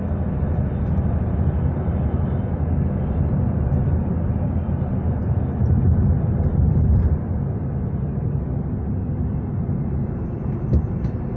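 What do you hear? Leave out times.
Car engine and road noise from inside a moving car's cabin.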